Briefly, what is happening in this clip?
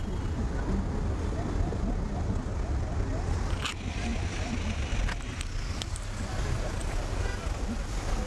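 Steady low rumble of a car driving, heard from inside the vehicle.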